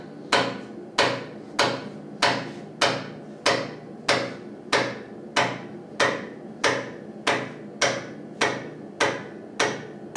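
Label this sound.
power hammer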